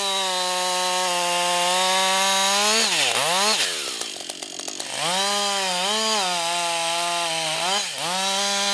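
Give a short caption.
Husqvarna two-stroke chainsaw at full throttle cutting through a log, its high whine sagging and picking back up several times as the chain bites.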